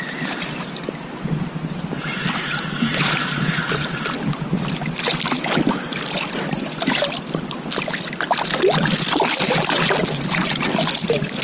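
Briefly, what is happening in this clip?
Water splashing as a small sea bass thrashes at the surface beside a kayak while it is landed by hand.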